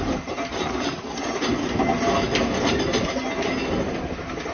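Steam showman's engine running close by as it moves along a road: a steady chugging with a rhythmic mechanical clatter and sharp clanks from its motion and gearing.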